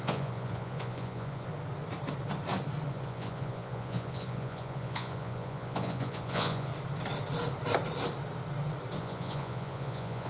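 Utility knife blade scraping and cutting along the raised lip on the edge of a laminate floor plank, in short irregular strokes, over a steady low hum.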